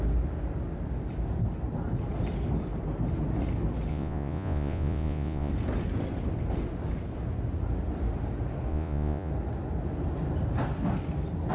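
V3A-93 articulated tram running along the track, heard from on board: a steady low rumble of wheels and running gear. A run of sharp clicks and knocks comes near the end.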